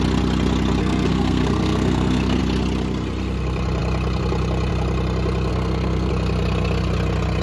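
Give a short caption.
1981 Ford backhoe's engine running steadily as the machine is driven along.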